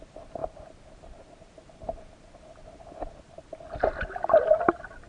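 Muffled underwater sound picked up by a submerged camera: a faint steady hum with scattered soft clicks and knocks, and a louder cluster of knocks and gurgles about three and a half to four and a half seconds in.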